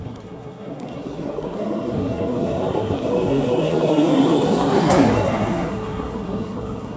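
Road traffic: a vehicle passing close by, its engine and tyre noise swelling to a peak about five seconds in and then fading, over the steady low hum of the filmer's own vehicle on the move.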